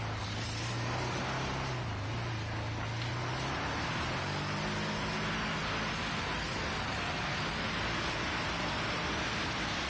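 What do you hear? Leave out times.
Side-by-side utility vehicle's engine running under way, its pitch rising and falling with the throttle, over a steady hiss.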